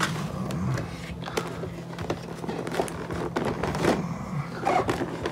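Clear plastic blister trays crinkling and clicking as they are handled and moved, in a scatter of short, light crackles over a faint steady hum.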